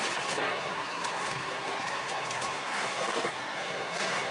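Hollow 3D-printed PLA fuselage of a large RC plane handled on a tabletop, knocking and scraping against it, with a few separate sharp knocks over a steady background hum.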